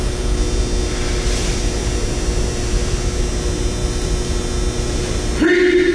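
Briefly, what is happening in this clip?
Steady hum in a large hall.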